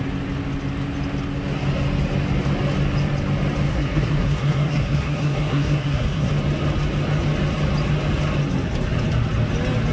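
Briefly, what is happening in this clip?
Bus diesel engine under load, heard from inside the cabin at highway speed.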